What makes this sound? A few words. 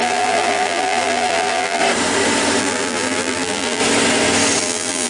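belt grinder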